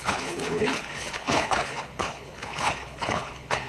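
Plastic zip-top bag of chicken in marinade crinkling in several short rustles as hands press it flat on a countertop.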